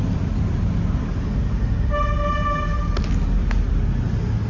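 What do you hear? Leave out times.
Steady low background rumble.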